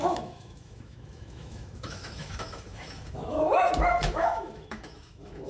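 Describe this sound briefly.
Small dogs barking and yapping in three short bouts.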